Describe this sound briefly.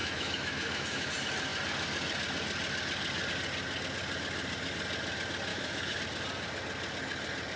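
A freight cut of covered hopper cars rolls past with steady wheel-on-rail noise, shoved by two Canadian Pacific GE diesel locomotives.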